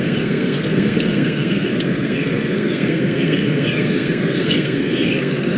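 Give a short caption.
Small birds chirping on and off, many short calls, over a steady low background noise of open-air ambience.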